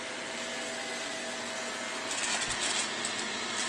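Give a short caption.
Shark Powered Lift-Away vacuum running steadily with a constant motor whine, getting louder with hiss and clatter in several spells as it sucks up a pile of mixed floor debris.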